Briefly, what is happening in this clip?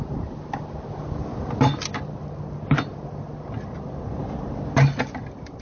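A few sharp knocks and clicks.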